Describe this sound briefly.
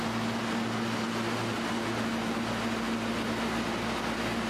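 Steady hum of a Hankyu 1300 series train standing at an underground platform, its air conditioning and electrical equipment running: a low drone with a few steady tones and an even hiss above.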